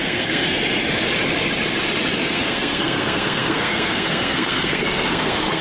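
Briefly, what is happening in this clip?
Turbine-powered radio-controlled model Kaman K-MAX helicopter running close to the ground: a steady turbine whine over the rush of its twin intermeshing rotors.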